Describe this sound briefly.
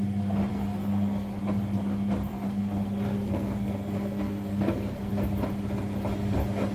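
Front-loading washing machine starting up: two clicks.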